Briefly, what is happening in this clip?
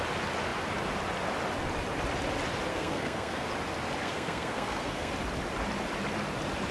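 Steady rushing outdoor noise of wind and river water, with no distinct engine note.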